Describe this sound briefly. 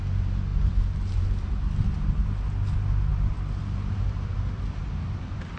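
Distant lawnmower engine running steadily as a low hum, with a few isolated sharp clicks.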